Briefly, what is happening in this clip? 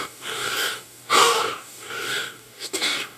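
A man breathing hard through an open mouth in a series of sharp breaths.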